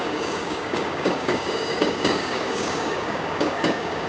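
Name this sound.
train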